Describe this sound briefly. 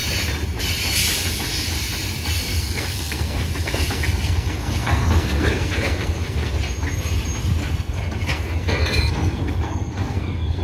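A WAG-12B electric freight locomotive and its train of covered goods wagons rolling past at speed: a steady heavy rumble with irregular clacks of wheels over the rail joints.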